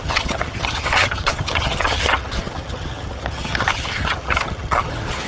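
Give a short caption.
Paper pages of an old hardback book being flipped through by hand: a run of faint, crisp rustles and flicks.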